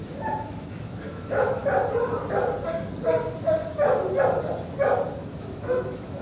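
Shelter dogs barking and yipping. After a quieter first second and a half, short barks follow one another quickly, about two or three a second.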